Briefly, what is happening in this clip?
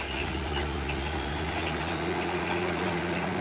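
Truck-mounted water-well drilling rig running.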